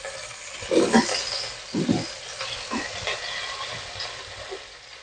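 Sliced shallots and garlic sizzling in hot oil in a wok with a steady hiss, being sautéed until golden and fragrant. A few strokes of a metal spatula scraping through them come about a second apart.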